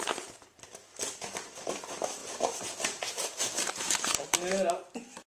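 Packaging crinkling and rustling in quick, irregular crackles as a package is opened by hand.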